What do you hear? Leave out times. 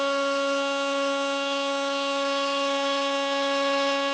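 Electric wood router with a bearing-guided bit running steadily with a high whine while trimming a rabbet along a plywood deck edge.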